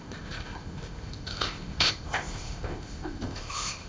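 Light clicks and rubbing of a dry-erase marker being handled, with two sharper clicks in the middle, over quiet room noise.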